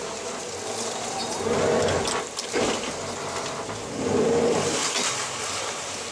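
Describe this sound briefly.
Yamaha outboard engines running under a patrol boat's helm, with wind rushing on the body-worn microphone.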